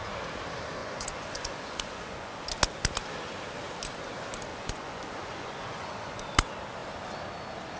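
A handful of sharp metallic clicks and clinks from climbing gear (carabiners and quickdraws on a harness) as a climber moves up the rock. The loudest is a quick cluster of three about two and a half seconds in and a single click near the end, over a steady low hiss.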